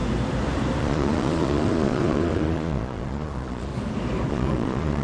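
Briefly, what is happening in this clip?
Road traffic noise with wind blowing on the microphone.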